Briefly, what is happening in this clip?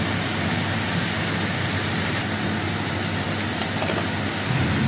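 Diced potatoes frying in hot oil in a cast iron pan.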